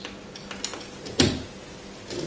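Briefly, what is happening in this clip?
Scattered small clicks and creaks.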